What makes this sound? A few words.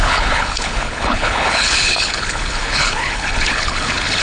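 water splashing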